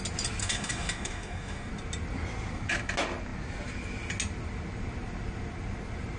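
A metal utensil clinking and scraping against a glass bowl as thick sake lees are scraped out of it into the soup pot. The clicks are scattered, with two sharper knocks about two and a half seconds in and another near the end.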